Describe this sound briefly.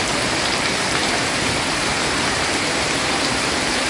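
Rain dripping off a roof and splashing onto a wet hard floor: a steady, even hiss of many drops that does not let up.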